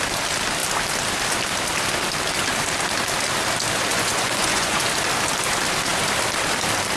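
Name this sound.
rain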